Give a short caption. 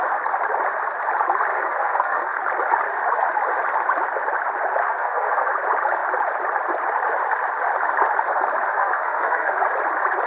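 River water rushing and babbling past a concrete ledge, a steady sound.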